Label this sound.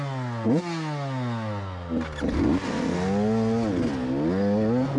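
dirt bike engine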